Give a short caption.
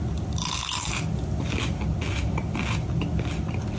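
A bite into a whole raw jalapeño pepper.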